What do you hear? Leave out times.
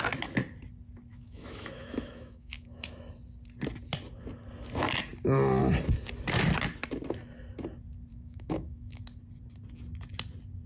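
Scattered small clicks and rustles of hands working stickers and plastic toy track pieces.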